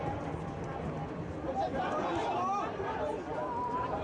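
Several voices calling out and chatting at once during play in an amateur football match, over a steady open-air background.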